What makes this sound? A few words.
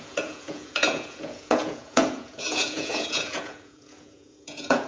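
ladle and pot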